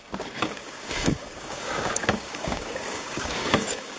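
Footsteps walking a dirt forest trail: irregular low thuds about once or twice a second, with rustling and handling noise on the microphone.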